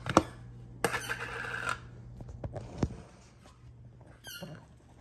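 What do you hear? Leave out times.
Clear plastic deli container being opened and handled on a stone countertop: a series of sharp plastic clicks.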